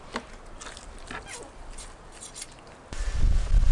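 Cleaver trimming the membrane off beef tenderloin on a wooden cutting board: a few faint knife clicks and scrapes, then about three seconds in a loud low rumble begins and becomes the loudest sound.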